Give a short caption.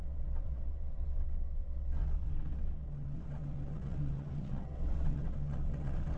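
Cat 289D3 compact track loader's four-cylinder diesel running steadily at working speed, a deep, even drone with no let-up.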